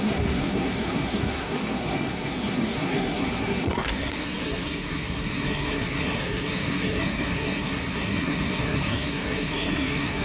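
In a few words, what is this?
background noise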